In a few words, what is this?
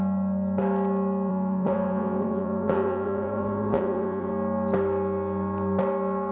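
church bell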